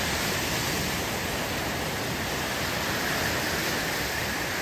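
Ocean surf breaking and washing up a sandy beach: a steady, even rush of waves.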